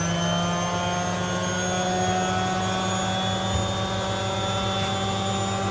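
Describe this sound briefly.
Hoover Ecologic 1300 front-loading washing machine on a high-speed spin.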